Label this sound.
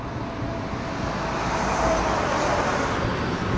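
truck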